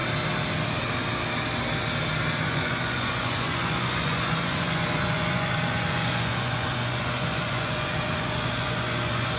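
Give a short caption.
Power sanders on an industrial robot arm running steadily as they sand a thin coat of gray primer on a cabinet door: a steady hiss over a low hum, with no pauses.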